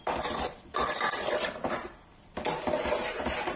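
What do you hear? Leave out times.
A spoon stirring thick mango pulp mixed with sugar and spices in a metal pot, scraping against the pot's sides and bottom. Separate strokes come first.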